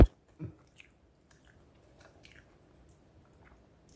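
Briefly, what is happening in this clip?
Close-up crunching and chewing of a crispy seaweed snack with pumpkin seeds, a scatter of short crisp crackles.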